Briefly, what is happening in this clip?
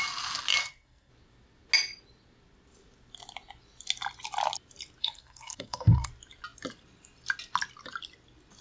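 Cocktail-making sounds: scattered small taps and clinks.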